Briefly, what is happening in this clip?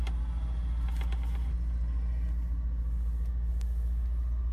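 Cabin sound of a 2002 BMW E39 M5 driving slowly: a steady deep drone from its V8 engine and the tyres on the road, with a few faint clicks.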